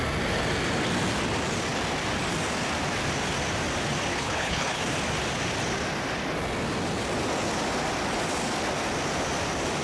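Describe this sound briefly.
Shinkansen bullet trains passing through a station at high speed without stopping, one of them a coupled E5 and E6 set: a loud, steady rush of air and rolling noise.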